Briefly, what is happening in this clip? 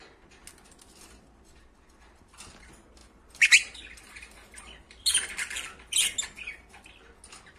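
Lovebirds giving short, shrill chirps, a handful of separate calls.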